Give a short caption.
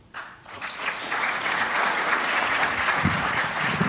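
Audience applauding.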